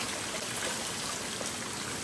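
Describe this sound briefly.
Small waves lapping and splashing close by, with scattered little splashes, over the steady sound of a motorboat running out on the water.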